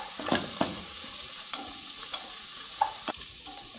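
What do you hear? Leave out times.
Sliced onions sizzling in hot oil in a nonstick pot while a wooden spatula stirs them, clicking and scraping against the pan.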